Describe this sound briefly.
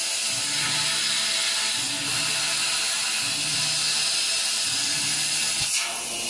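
Laser tube-cutting machine at work: a steady hiss runs throughout, and the rotating chuck's motors hum in about five short moves, one after another, as the tube is turned during the cut.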